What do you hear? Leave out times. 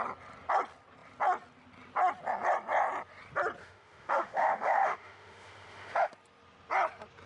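Rottweiler barking repeatedly at a protection-training helper.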